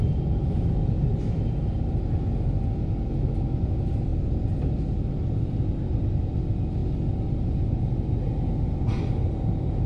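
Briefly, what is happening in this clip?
Kawasaki Heavy Industries C151 train's GTO-VVVF traction motors and running gear, heard from inside the motor car as it runs slowly along a station platform.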